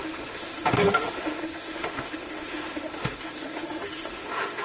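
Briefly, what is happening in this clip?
A steady rush of running water, with a few short high chirps and a knock or two.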